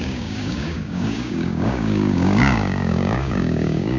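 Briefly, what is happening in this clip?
Dirt bike engines revving hard off-road, their pitch climbing and falling again and again as the throttle is worked.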